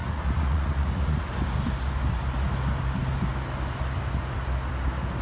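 A steady low engine hum with a continuous wash of road-traffic noise.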